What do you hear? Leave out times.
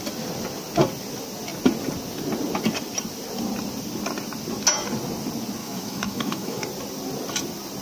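Handling noise of aluminium foil being stuck and pressed onto an ultrasonic cleaner's metal tank inside its housing.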